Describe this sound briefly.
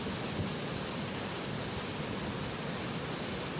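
Glacial meltwater rushing hard and steadily, a constant loud rush of water without pause.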